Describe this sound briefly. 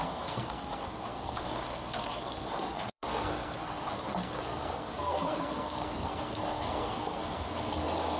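Water lapping and trickling against the side of a small boat, with scattered small knocks.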